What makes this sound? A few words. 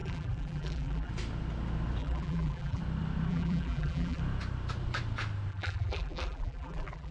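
motorcycle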